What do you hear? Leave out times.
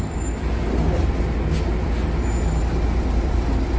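Ikarus 260 city bus heard from inside the passenger cabin while under way: the diesel engine and ZF automatic gearbox hum with the pitch falling slowly.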